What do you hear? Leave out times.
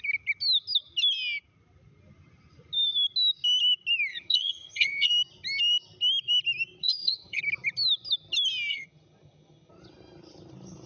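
Oriental magpie-robin singing in bouts of rapid, varied whistled phrases mixed with harsh notes, with short pauses between bouts.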